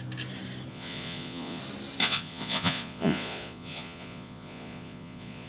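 Hand tools and metal parts clinking and clanking: a quick cluster of sharp metallic clanks a little past two seconds in, with a few more about a second later.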